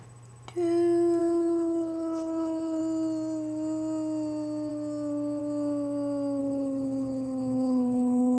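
A young woman humming one long, unbroken note for about eight seconds, starting about half a second in, the pitch sinking slowly before it stops. It is a drawn-out hesitant "hmmm" from someone who doesn't know what to say.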